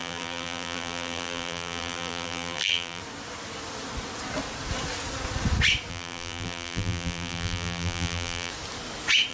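Honeybees buzzing steadily in an observation hive as its perspex panel is taken off, with low handling and scraping noise from about four and a half to eight and a half seconds in. Three brief high-pitched sounds, each a quick falling sweep, come about three seconds apart.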